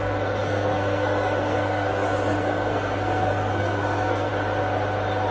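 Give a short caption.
Metal lathe running steadily with a low motor hum and several steady tones, turning a steel shaft while a light 0.1 mm finishing cut is taken.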